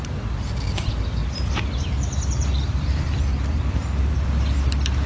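Outdoor ambience: a steady low rumble with faint bird chirps, including a quick run of chirps about two seconds in, and a few faint clicks.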